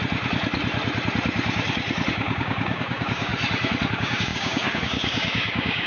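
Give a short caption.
Homemade engine-driven circular saw running steadily, its engine pulsing in a fast even beat.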